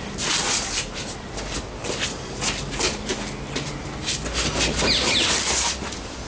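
Shoes stepping and scuffing on patio paving slabs during a martial-arts drill, with quick whooshes of a short polypropylene bat swung through the air, at irregular moments throughout.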